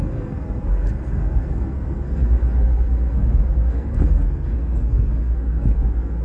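Car driving, heard from inside the cabin: a steady low rumble of engine and road.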